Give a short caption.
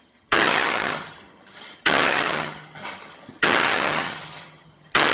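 Hand hammer striking a tacked-down steel T-joint weld test piece to break its water-quenched fillet weld apart.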